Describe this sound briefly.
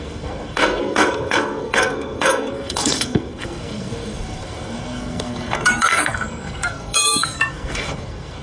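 Steel spanners and bicycle parts clink and knock as a bicycle is taken apart by hand.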